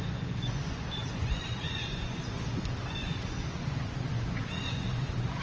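Baby macaque giving short, high squeaky calls again and again, each call briefly rising and falling in pitch, over a steady low background rumble.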